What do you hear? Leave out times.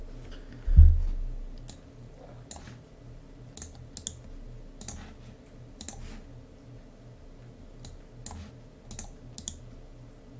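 Scattered clicks of a computer mouse and keyboard.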